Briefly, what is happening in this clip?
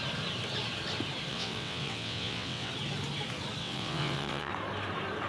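Chickens clucking now and then over a steady high hiss of outdoor background noise.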